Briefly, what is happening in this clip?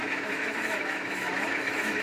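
A metal lathe running steadily: an even, continuous machine whir with a low steady hum underneath.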